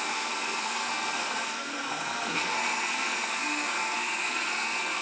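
Tormach 1100 CNC mill's spindle spinning a wooden spindle blank in a Duality Lathe setup, with a cutting tool turning the wood. It makes a steady machine whine over the cutting noise, and the tone shifts about two seconds in.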